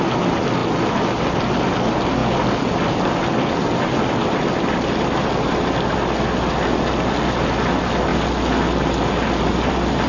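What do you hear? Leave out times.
Heavy tropical downpour: a steady, loud hiss of rain striking the wet street and a parked car, with water pouring off a roof edge.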